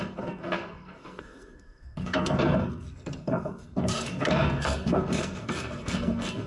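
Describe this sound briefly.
Hand ratchet clicking in repeated quick bursts with short pauses between, along with metal clinks, as bolts are loosened on a bulldozer engine.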